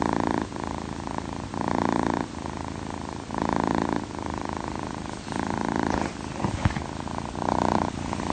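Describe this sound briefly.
A kitten purring steadily as it dozes.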